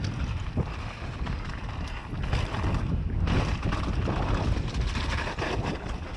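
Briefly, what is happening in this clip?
Mountain bike descending a loose gravel and dirt trail at speed: heavy wind rush on the camera microphone over tyres crunching on stones, with frequent clatters and knocks from the bike.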